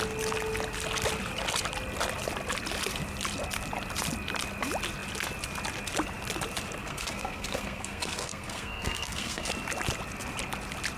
berlin, plänterwald: spree - the city, the country & me: spree river bank
lapping waves of the spree river, squeaking drone of the ferris wheel of the abandonned fun fair in the spree park, distant sounds from the power station klingenberg, towboat enters the port of klingenberg power station
the city, the country & me: february 8, 2014
Berlin, Germany, 8 February 2014